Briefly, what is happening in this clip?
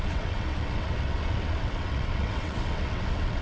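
Heavy diesel engines of road-paving machinery running steadily, joined by gusts of wind on the microphone.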